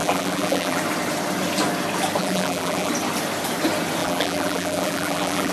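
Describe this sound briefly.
Aquarium water trickling and bubbling, with scattered small drips and pops over a steady low hum.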